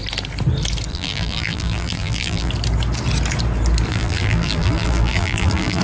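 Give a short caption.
Cats eating, with many small crisp crunches of food being chewed.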